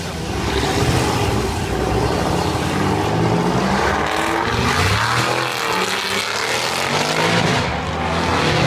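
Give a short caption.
Cars and a pickup truck driving past on a street, their engines accelerating.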